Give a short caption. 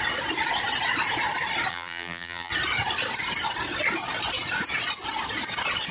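Steady rain falling on garden plants and a wet paved path, full of small close drips and splashes, with a steady high-pitched whine behind it.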